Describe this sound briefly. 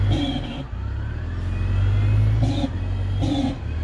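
A Flyer transit bus's Detroit Diesel Series 50G natural-gas engine running with a deep steady rumble.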